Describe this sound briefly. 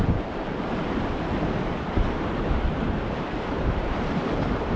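Whitewater rapids rushing and splashing close around a kayak's bow, with uneven low buffeting from wind on the microphone.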